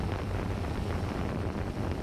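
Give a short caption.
Quadcopter drone's electric motors and propellers heard through its own camera: a steady whine of several pitches that waver slightly.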